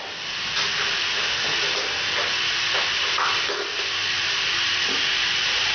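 Sharp metal clicks and knocks as the stainless lid and copper pot-still head are seated on a Robobrew boiler and its side latch clamps are fastened. A steady hiss from the boiler heating the wash with both elements on runs underneath.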